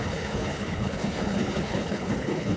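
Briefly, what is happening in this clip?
Amtrak passenger train approaching and passing close by.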